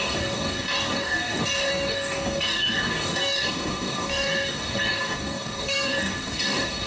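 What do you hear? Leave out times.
Narrow-gauge 1920-built 4-6-0 steam locomotive and its train passing.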